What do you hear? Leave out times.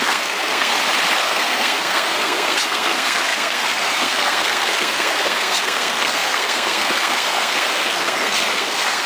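Rainbow trout splashing and thrashing at the water's surface in a feeding frenzy, a continuous rushing splash.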